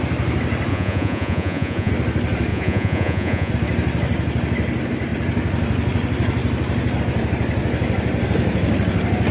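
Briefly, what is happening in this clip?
An engine running steadily with a continuous low hum.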